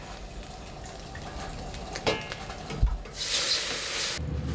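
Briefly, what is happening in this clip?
Metal ladle clinking and scraping against a wok and plate, a few separate knocks.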